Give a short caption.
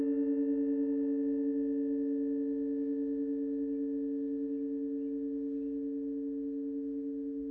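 A chord of planetary tuning forks, set to the Venus, Mars and Pluto tones, ringing together as several steady pure tones with a fast wavering beat, slowly fading away.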